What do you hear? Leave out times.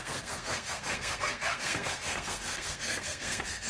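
Hands rubbing over a diamond painting canvas and its plastic cover film.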